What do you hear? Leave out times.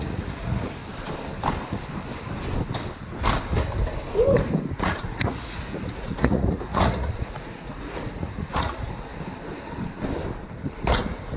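Downhill mountain bike ridden fast over paved streets, heard from a camera on its handlebar: continuous wind rush and tyre rumble, with irregular sharp clacks and rattles as the bike hits bumps.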